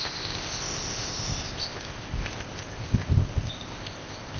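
Low wind rumble on the microphone, with soft rustling and a couple of dull knocks a little past three seconds as hands reach into a carp unhooking mat to lift the fish. Faint high chirps sound early on.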